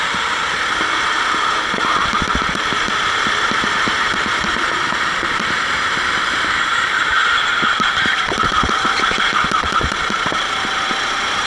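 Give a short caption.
Onboard sound of a Sodi SR4 rental kart's four-stroke engine running at racing speed, with scattered sharp knocks from the kart over the track.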